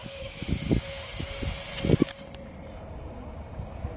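Zip wire trolley pulley running along the steel cable: a steady hum that fades out about three seconds in, over low buffeting noise on the microphone.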